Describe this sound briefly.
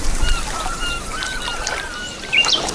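Birds calling around a lake: one repeats long series of short, even notes while others give higher chirps and quick trills.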